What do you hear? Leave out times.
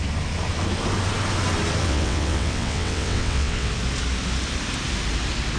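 Car driving on a rain-soaked road, heard from a microphone on its roof: steady tyre hiss and engine hum under a low wind rumble.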